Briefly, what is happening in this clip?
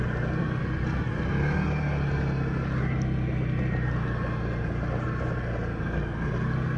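Can-Am 6x6 ATV's V-twin engine running while the machine floats in a river, the throttle worked up and down.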